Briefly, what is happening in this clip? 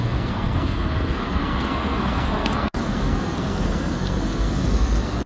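Road traffic on a town street: vehicles passing steadily.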